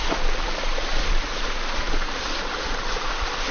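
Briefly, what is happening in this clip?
Steady rushing of running water, like a stream.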